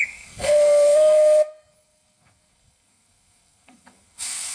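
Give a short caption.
Narrow-gauge steam locomotive departing: a short high whistle blast.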